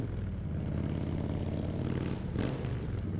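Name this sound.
motorcycle engine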